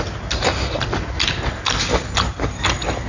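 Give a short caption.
Close-miked chewing and biting of fresh mango slices, heard as many short mouth clicks and smacks at irregular intervals.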